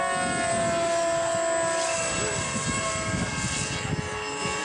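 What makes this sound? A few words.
model aircraft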